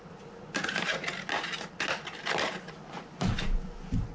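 Handling of fishing-reel parts on a workbench: a series of short sharp clicks and taps, then low dull bumps near the end as the line-filled spool is picked up.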